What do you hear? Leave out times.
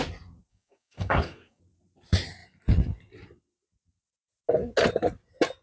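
Irregular series of short knocks and clunks, about a dozen spread unevenly, from tools and parts being handled while working on a motorcycle's throttle cables.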